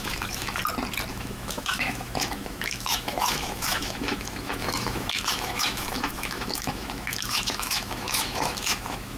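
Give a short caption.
A person chewing and biting into extra crispy fried chicken, with irregular sharp crunches of the crust throughout.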